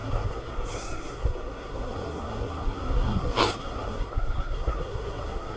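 Hero XPulse 200 motorcycle's single-cylinder engine running steadily under way, with low wind rumble on the microphone. A brief hiss about half a second in and a sharp knock a little past halfway.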